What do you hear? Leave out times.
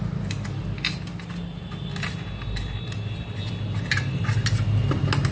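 Thin aluminium foil being crinkled, folded and pressed around a small plastic toy boat hull, with frequent irregular sharp clicks and crackles from the handling, over a steady low hum.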